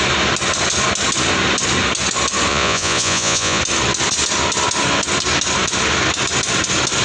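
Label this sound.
diesel engine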